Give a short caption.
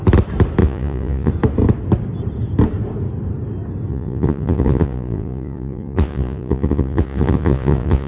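Aerial fireworks shells bursting: irregular clusters of sharp bangs, several in quick succession at times, over a steady low rumble between them.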